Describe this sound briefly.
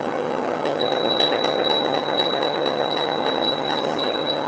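Frigidaire FFAD2233W1 dehumidifier running with a steady fan rush and faint hum.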